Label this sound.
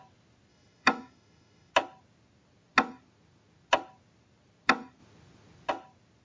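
clock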